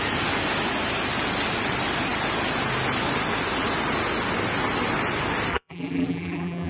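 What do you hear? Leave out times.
Steady rush of a fast stream running over rocks in a stone channel.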